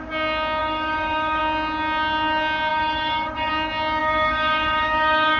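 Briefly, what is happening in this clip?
Horn of an Indian Railways WAG-9H electric locomotive sounding as it approaches.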